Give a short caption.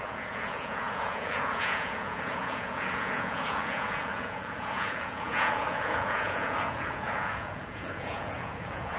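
Pilatus PC-24's two Williams FJ44-4A turbofans spooling up to takeoff thrust.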